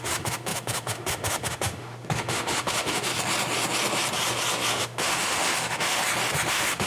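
Paintbrush bristles scrubbing oil paint on a canvas in quick short strokes, a dry scratchy rubbing that eases off briefly about one and a half seconds in. It is the sound of wet-on-wet blending.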